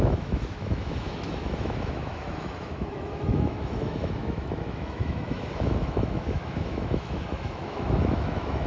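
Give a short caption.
Airliner engine noise as a plane passes: a heavy, steady rush with a deep rumble and a faint whine that bends in pitch.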